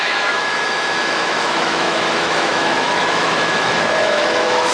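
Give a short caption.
R68 subway train standing at the platform.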